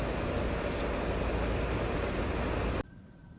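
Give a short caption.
Steady, loud in-flight jet engine and slipstream roar with heavy low rumble, heard from a tanker's boom position during aerial refuelling.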